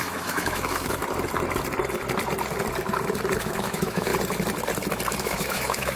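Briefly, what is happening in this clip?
Dirty waste water from a PowrFlite PFX1350 carpet extractor's waste tank pouring steadily out of a drain hose into a plastic bucket.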